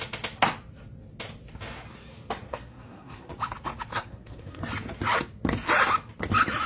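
A cloth rubbing ink off a rubber stamp on a clear acrylic stamping plate: short bursts of scuffing and wiping with a few small clicks, coming thickest in the second half.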